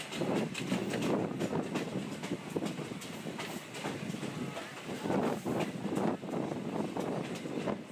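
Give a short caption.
Yangon Circular Railway coach running along the track, its wheels clattering over rail joints with a steady rumble. Heard from an open window of the moving coach.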